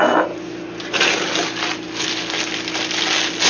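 Thin plastic bag of pork lard rustling and crinkling as it is handled and squeezed out over flour, in irregular bursts that grow busier toward the end. A faint steady low hum runs underneath.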